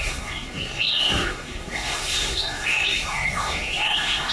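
Caged songbird, the kind sold as 'chang meratus', singing a fast, varied run of short chirps and whistled notes, some sliding up or down in pitch.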